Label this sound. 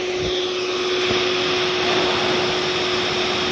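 appliance motor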